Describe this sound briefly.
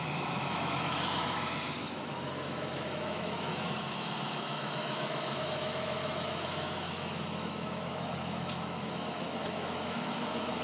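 Steady diesel engine-room noise of a submarine: a constant low hum under a wide hiss, with no change in speed.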